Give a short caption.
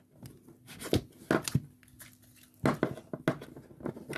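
Small round plastic slime tubs being handled on a table: a string of short, sharp, irregular clicks and knocks as the containers are set down and a snap-on lid is opened.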